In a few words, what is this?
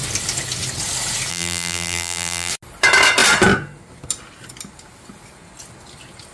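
water tap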